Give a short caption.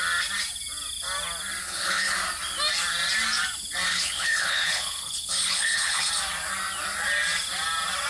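A flock of domestic geese honking and calling, many short overlapping calls with no break.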